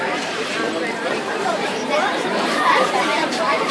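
Background chatter of many people talking at once, no single voice standing out.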